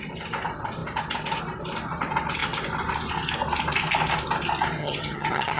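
Light, irregular clicks and taps of hand tools and test probes against a TV's mainboard and metal chassis, over a steady low hum.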